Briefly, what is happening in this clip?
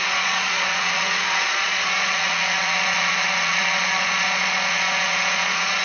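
Amseco BZ54VT electromechanical motor horn sounding continuously on fire alarm: one steady, raspy, pretty loud buzzing horn tone. The panel is in continuous alarm after a manual pull station was pulled.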